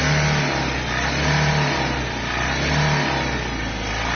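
Tata Ace Mega's turbo-diesel engine revved hard three times, about a second and a half apart, then falling back toward idle between blips. The revving is a test for black smoke now that the slipped turbo hose has been clamped back on.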